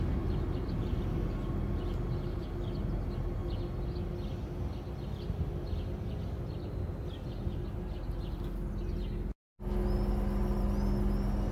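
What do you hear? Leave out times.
Stadler GTW 646/946 diesel multiple unit pulling away along the track, its engine and running noise slowly fading, with birds chirping. After a short gap, another GTW 646/946 idles at the platform with a steady low diesel hum.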